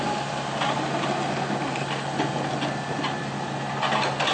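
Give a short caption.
A 2005 New Holland EH80 excavator's Isuzu four-cylinder diesel engine running steadily.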